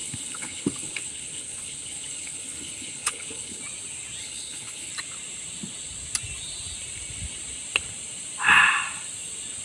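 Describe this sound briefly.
Steady high-pitched drone of insects, cicadas or crickets.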